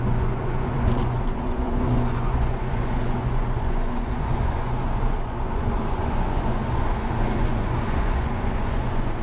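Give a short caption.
Honda Civic Type R FK8's turbocharged 2.0-litre four-cylinder heard from inside the cabin at highway speed over steady road and tyre noise.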